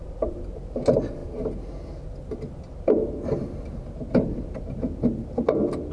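Irregular metallic clicks and knocks of a hand tool and parts being worked at the right brake housing of a Case 580C loader backhoe, with a few sharper knocks standing out.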